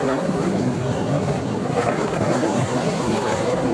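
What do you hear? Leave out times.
Steady rushing noise of wind buffeting the microphone, mixed with the wash of river water.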